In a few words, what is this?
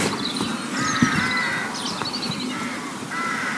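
crow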